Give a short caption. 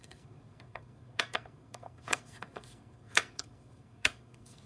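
Small parts of a WE Thompson M1A1 gas-blowback airsoft receiver's lockwork clicking and snapping as they are pressed and released by hand: quick runs of light clicks with several sharper snaps between them.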